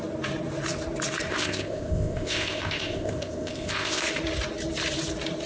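Sheets of paper rustling and being shuffled by hand, in a series of brief rustles, over a steady low hum.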